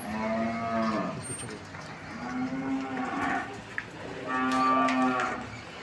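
Zebu cattle mooing: three long calls about two seconds apart, the last the loudest.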